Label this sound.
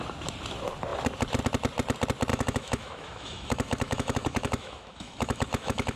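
paintball marker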